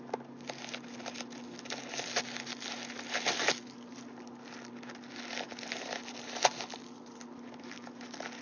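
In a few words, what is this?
paper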